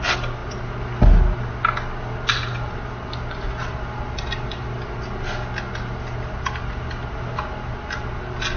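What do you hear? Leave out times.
Scattered small clicks and taps of hands handling a Cry Baby wah pedal's wiring, switch and metal housing.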